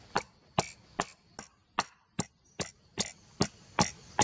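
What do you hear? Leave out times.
Wooden pestle pounding chillies, garlic and leaves in a wooden mortar.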